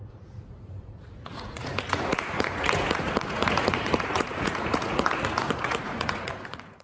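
The last acoustic guitar chord fades out, then an audience breaks into applause about a second in, dense clapping that cuts off abruptly near the end.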